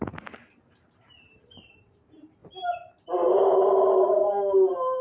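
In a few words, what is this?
dog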